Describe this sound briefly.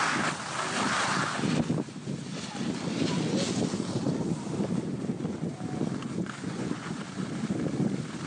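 Wind buffeting the microphone of a skier going downhill, with skis scraping over packed, groomed snow; it grows louder.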